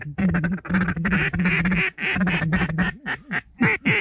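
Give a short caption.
Mallard duck call blown by a hunter.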